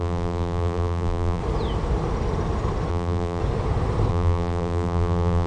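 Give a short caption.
Steady buzzing hum of many honey bees flying around an active hive, with a few short, high chirps that fall in pitch scattered through it.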